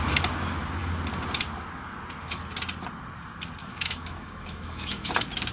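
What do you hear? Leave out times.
Ratchet strap buckle being worked to tension cargo webbing on a truck.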